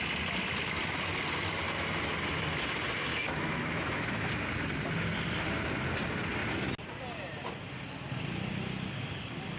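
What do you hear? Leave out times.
Busy city street traffic: jeepney and other vehicle engines running close by, with people's voices around.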